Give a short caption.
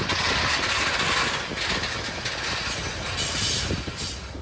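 A train running by.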